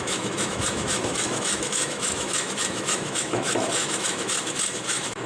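Carrot being grated on a stainless steel box grater: repeated rasping strokes, about four or five a second, that stop shortly before the end.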